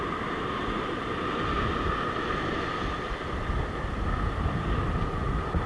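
Ocean surf breaking and washing over a rock ledge: a steady rush of water and wind noise with a low rumble. A single brief knock near the end.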